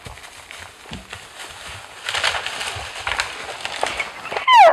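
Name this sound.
bow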